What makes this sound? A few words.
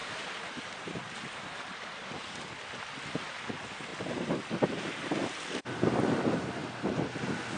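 wind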